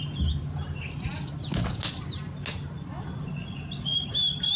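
A bird chirping, with a thin high wavering call near the end, and a few sharp clicks around the middle over a low steady hum.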